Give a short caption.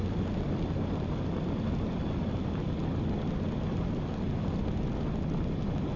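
Motorcycle riding steadily along a road: a continuous engine and road rumble with wind rushing over the microphone.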